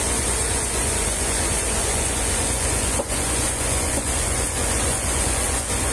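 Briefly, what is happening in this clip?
Sawmill machinery running steadily, an even engine-like hum.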